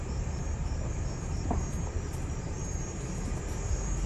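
Crickets chirring steadily in high, even pulses over the low, steady rumble of a slowly moving vehicle.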